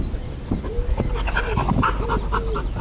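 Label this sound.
dog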